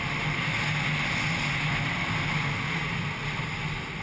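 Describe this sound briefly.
Can-Am Renegade 800 ATV's V-twin engine running at low revs as the quad moves off slowly.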